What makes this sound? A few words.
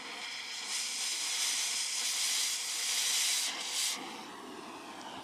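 welding arc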